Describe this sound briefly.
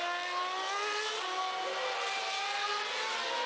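Formula One cars' V8 engines screaming on track, several at once. Their pitch climbs and drops in steps as they change gear.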